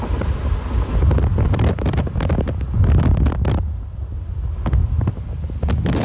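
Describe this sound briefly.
Strong storm wind gusting and buffeting the phone's microphone, a loud rushing noise with a heavy, rising and falling low rumble.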